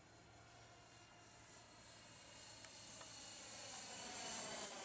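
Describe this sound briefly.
Electric ducted fan of a 3D-printed RC jet model whining as it flies past overhead.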